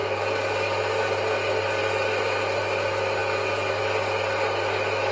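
Metal-cutting bandsaw running steadily, its blade sawing through a metal bar clamped in the vise, with a constant motor hum.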